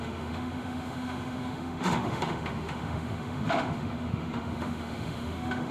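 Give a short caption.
Hyundai 225 LC crawler excavator's diesel engine running steadily under working load while it digs.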